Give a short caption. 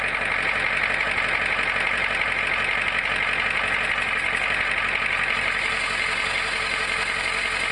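Ford F-350 running with its transmission engaged in gear: a steady mechanical whir with a fast, even rattle beneath it. This is the noise that comes whenever the transmission is put in a gear.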